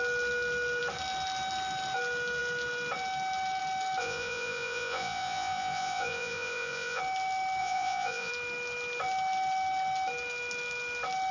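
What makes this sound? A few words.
level crossing alarm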